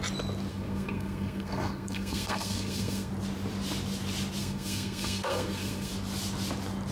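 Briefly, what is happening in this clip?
Eating sounds close to a clip-on microphone: cutlery scraping and clicking against a plate of noodles.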